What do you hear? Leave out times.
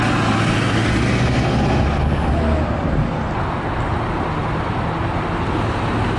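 2008 Ford F-350's 6.4L Powerstroke V8 diesel with its DPF deleted, running steadily.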